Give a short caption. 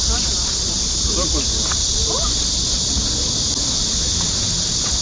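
A steady, loud high-pitched chorus of cicadas, over low street rumble and faint voices of passers-by.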